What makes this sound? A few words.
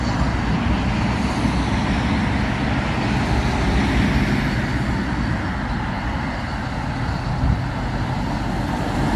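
car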